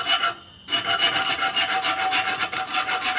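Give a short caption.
A hand-held hacksaw blade sawing through the thin steel tail pipe of a motorcycle exhaust, a rapid back-and-forth rasping scrape.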